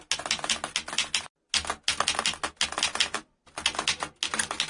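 Manual typewriter keys clacking in quick runs of keystrokes, about seven strokes a second, broken by short pauses.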